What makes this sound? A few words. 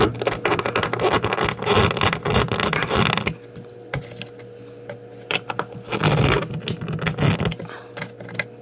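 screwdriver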